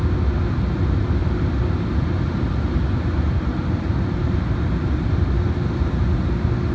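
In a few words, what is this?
electric locomotive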